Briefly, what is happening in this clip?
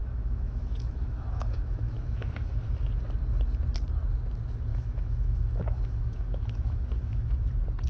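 Close-miked eating of a soft mango cream cake: a plastic spoon scooping with scattered sharp clicks, with chewing and mouth sounds, over a steady low rumble.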